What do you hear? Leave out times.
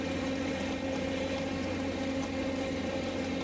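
Mobile flash butt rail welding machine running during the flashing stage of a rail weld: a steady machine drone with a constant hum and an even hiss over the top.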